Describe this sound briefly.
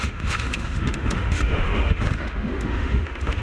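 Rushing water and wind buffeting a camera mounted on the nose of a surfboard riding a wave, a loud continuous rumble with frequent small knocks.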